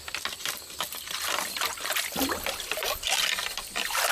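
A long-handled landing net being swept through shallow pond water: repeated splashing and sloshing with dripping water, and one louder sharp hit near the end.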